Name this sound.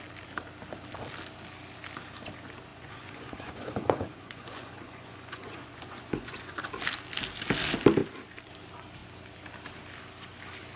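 plastic wrap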